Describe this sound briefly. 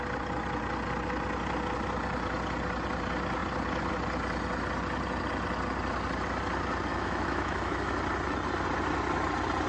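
Detroit Series 60 12.7 L DDEC-4 inline-six diesel, warmed up, idling steadily on a run stand.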